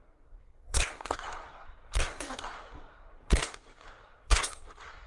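Century Arms AP5, a 9mm MP5-type pistol, fired semi-automatically in a slow string of single shots, about one a second.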